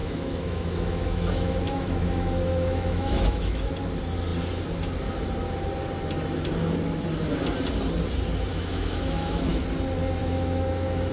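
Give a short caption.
Hydraulic excavator's diesel engine and hydraulic pump running steadily under working load, heard from inside the cab, with steady higher tones over the low engine hum.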